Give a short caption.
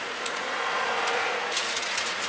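Street traffic ambience.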